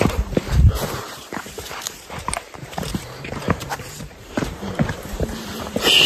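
A hiker's footsteps on a dry grassy trail, with irregular small clicks and rustles of clothing and gear, and a short breathy hiss about five and a half seconds in.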